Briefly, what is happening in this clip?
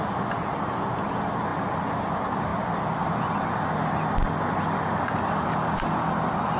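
Steady low drone of a distant freight train's diesel locomotive under an even hiss.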